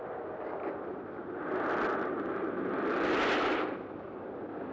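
Traffic noise of a fast car drive through busy streets: car engines running and cars rushing past, with two louder swells about two and three and a half seconds in.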